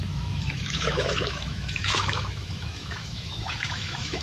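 Small splashes and trickles of shallow muddy water as a man wades and gropes with his hands in the water, feeling in holes for hiding fish, with one sharper splash about two seconds in.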